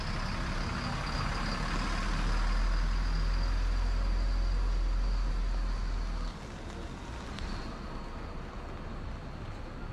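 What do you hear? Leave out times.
A heavy road vehicle's engine running close by over steady street noise.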